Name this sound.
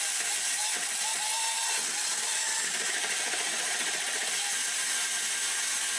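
blender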